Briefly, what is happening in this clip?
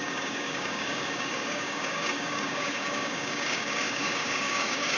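DeWalt portable band saw running and cutting through a metal bar, a steady motor hum with a high whine and hiss from the blade.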